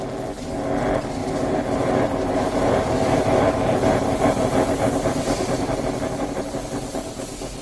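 Accordion holding a dense, pitched chord that pulses rapidly, swelling for about four seconds and then slowly fading.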